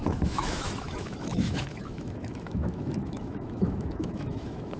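Water sloshing and lapping against a fishing kayak's hull, with small knocks and clicks from the boat and gear, and a hissing splash from about half a second to two seconds in.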